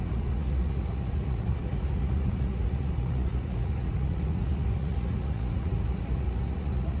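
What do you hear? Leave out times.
Steady cabin noise inside an Airbus A320: a low rumble with a steady hum.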